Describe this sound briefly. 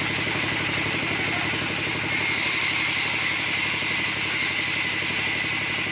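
A sawmill's vertical band saw running steadily as a log is fed through it.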